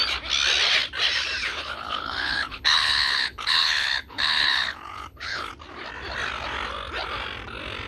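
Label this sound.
gull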